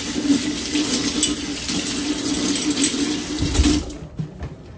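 Kitchen faucet running into the sink during dish washing, with a few light clinks of glassware. The water is shut off abruptly about four seconds in, and a few soft low knocks follow.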